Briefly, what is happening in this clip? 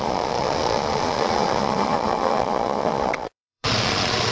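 Freight train wagons rolling past close by, a steady loud rumble and rattle of wheels on rail.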